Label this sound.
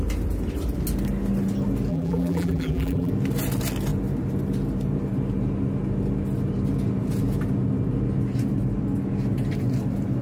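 pigeon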